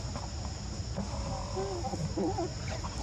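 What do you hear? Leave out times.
Steady high-pitched insect drone.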